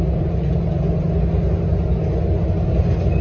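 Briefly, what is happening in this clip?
Articulated city bus riding, heard from beside the articulation joint: a steady low rumble with a thin, drawn-out squeal that comes and goes. The squeal is the noise fault of the bendy section.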